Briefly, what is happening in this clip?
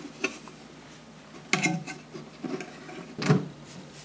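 Wooden dome carrying-case cover of a vintage Singer sewing machine being handled and fitted onto its base: a series of irregular wooden knocks and clunks.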